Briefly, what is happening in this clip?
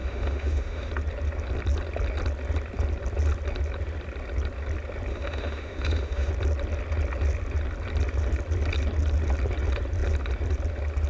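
Mountain bike rolling along a dirt forest trail, heard through an on-board camera: a steady low rumble of tyres and frame vibration with a rattling haze and a few sharper knocks.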